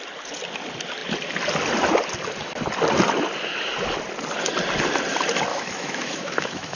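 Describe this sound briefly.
Water of a small stream running and gurgling over rocks, with scattered short knocks and a few louder swells.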